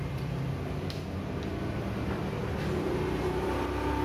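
Steady low engine rumble, like a motor vehicle running, with a few light clicks of the string trimmer's telescopic shaft collar being worked by hand.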